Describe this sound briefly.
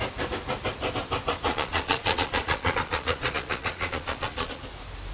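Steam tank locomotive No. 6 Renshaw working a goods train.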